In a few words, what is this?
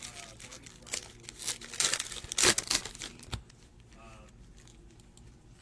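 pack wrapper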